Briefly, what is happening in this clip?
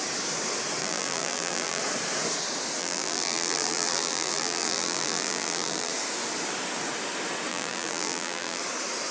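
EGO Power+ 3200 PSI battery-powered pressure washer spraying through a wide tip onto a tractor tyre.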